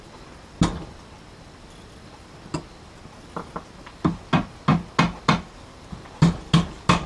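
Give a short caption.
Hammer blows driving the outboard's power trim tilt unit into its bracket so the shaft seats in tight nylon bushings: a couple of single knocks.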